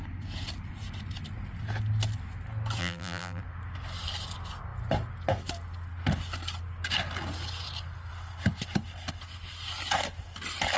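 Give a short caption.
Scattered sharp knocks and scraping.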